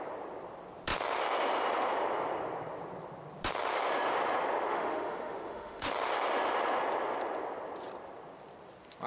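Three slow, aimed shots from a Stoeger STR-9C 9mm compact pistol, about two and a half seconds apart. Each shot is followed by a long echo that dies away over about two seconds.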